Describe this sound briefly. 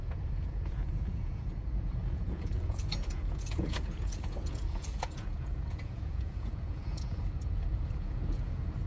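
Wind buffeting the microphone with a steady low rumble.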